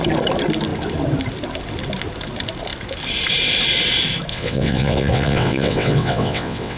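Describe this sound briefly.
Scuba diver breathing through a regulator underwater.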